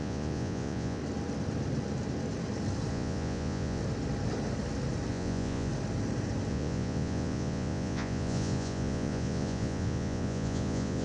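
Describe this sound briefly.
Jet engines of a twin-engine widebody airliner running at takeoff power during the takeoff roll: a steady distant roar.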